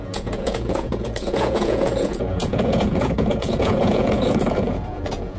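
Two Beyblade tops, Dragoon V and Strike God Valkyrie, spinning in a plastic Beyblade X Xtreme Stadium: a steady whirring scrape of their tips on the plastic floor, broken by many sharp clicks and clacks as they hit each other and grind along the toothed rail.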